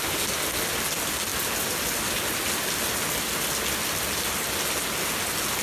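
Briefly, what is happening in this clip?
Heavy rain and hail falling in a steady hiss, with scattered sharp ticks.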